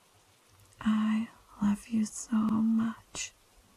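A woman's soft, hushed voice making a few short murmured sounds between about one and three and a half seconds in, with a sharp mouth click near the end.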